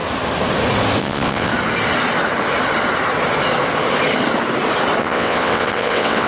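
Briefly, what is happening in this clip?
A passenger train of stainless-steel cars passing at speed.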